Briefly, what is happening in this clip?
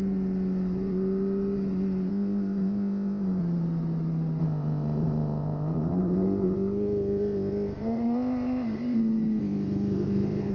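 Honda CBR600RR sport bike's inline-four engine running hard on a race track, its note climbing and dropping in pitch in long sweeps as the rider accelerates and backs off through corners.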